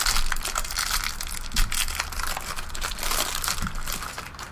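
Wrapper crinkling and a stack of trading cards being handled as a brick of cards is unwrapped, a dense run of small crackles and clicks that dies down near the end.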